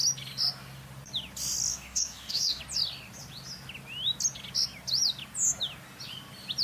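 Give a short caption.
Blackthroat (black-throated canary) singing a fast, unbroken stream of high chirps and trills, with a faint steady hum underneath.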